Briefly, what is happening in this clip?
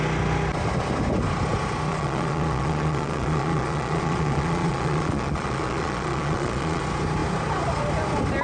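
Large barn ventilation fans running with a steady mechanical hum and a constant tone.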